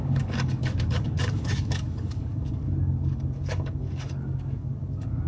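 Small clicks and scrapes of a metal screw being started by hand into a freshly installed rivet nut in a Jeep Wrangler door panel, over a steady low hum.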